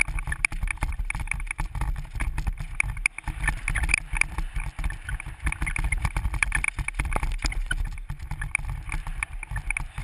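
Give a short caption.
Mountain bike descending a dirt and gravel trail.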